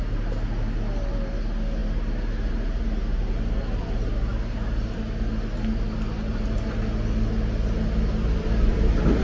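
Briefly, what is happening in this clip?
Steady low hum of a parked delivery truck's motor running.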